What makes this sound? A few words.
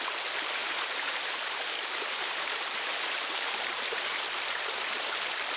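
stream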